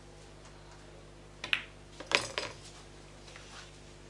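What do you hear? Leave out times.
Pool balls clacking on a billiard table.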